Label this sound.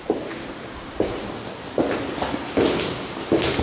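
footsteps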